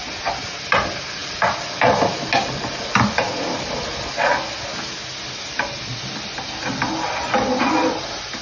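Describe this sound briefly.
Wooden spoon stirring butter and oil melting in a frying pan.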